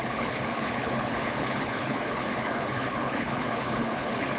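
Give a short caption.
Modena AX 0921 BABK purifier cooker hood's twin extractor fan motors running on speed 2: a steady rush of air with a low hum.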